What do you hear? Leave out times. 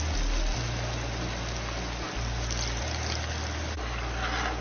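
Hot oil in a kadai sizzling and bubbling steadily as potato laccha pakoras deep-fry.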